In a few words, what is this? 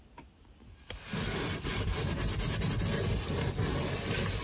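frying pan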